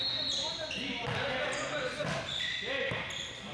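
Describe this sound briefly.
Indoor basketball game: players and spectators calling out, and a basketball bouncing on the hardwood court.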